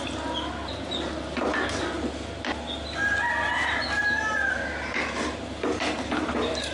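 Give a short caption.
A spoon scrapes and knocks against an aluminium pressure cooker as soaked basmati rice is tipped in and stirred through the vegetables.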